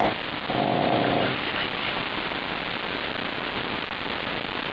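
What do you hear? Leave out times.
Steady hiss.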